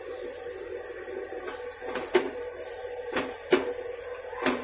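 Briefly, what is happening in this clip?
Paratha frying in desi ghee on an iron tava, with a steady low sizzle and scattered sharp clicks as a steel spoon taps and scrapes against the griddle.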